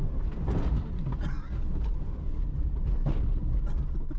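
Minivan driving over a dirt track: a loud, rough low rumble with several sharp knocks and thumps from the body and suspension.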